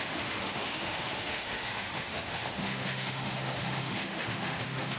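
Narrow-gauge freight wagons rolling past, their wheels clattering on the track with a steady rattle. Low steady tones join about halfway through.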